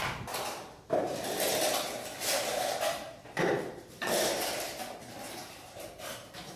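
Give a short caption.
Notched steel trowel scraping over a concrete subfloor as white flooring adhesive is spread, in irregular strokes with occasional knocks.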